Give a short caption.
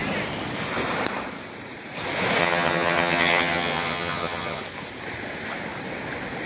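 Atlantic surf breaking and washing up the sand, with wind buffeting the microphone.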